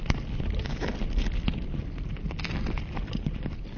Wyspa Sobieszewska, Gdańsk, Poland - Mrowisko
Mrowisko / Stołówka Drogowiec - mikrofony kontaktowe.
15 August 2015, ~15:00